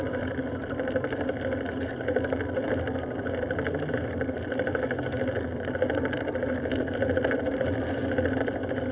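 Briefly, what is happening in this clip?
Steady wind and road rumble from riding a bicycle along a street, picked up by a bike-mounted action camera's microphone.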